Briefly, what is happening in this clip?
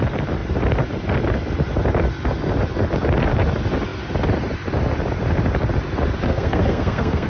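Wind buffeting the microphone of a 50cc moped riding along at road speed, in uneven gusts, with the scooter's running and road noise underneath.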